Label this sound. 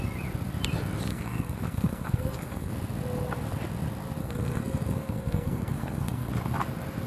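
handling noise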